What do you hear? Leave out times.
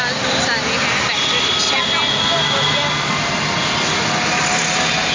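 Auto-rickshaw ride: the engine and road traffic running steadily underneath, with voices over them.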